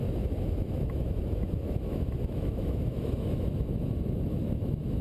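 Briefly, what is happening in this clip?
Steady, deep rush of air streaming past the microphone of an A.I.R. Atos VR rigid-wing hang glider in an engineless glide on landing approach. It can pass for jet engines but is only airflow.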